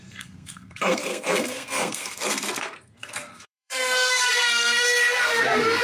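A handsaw cutting plywood in a run of rough strokes. Then an electric hand planer runs with a steady whine, its pitch dipping briefly as it bites into the door's edge.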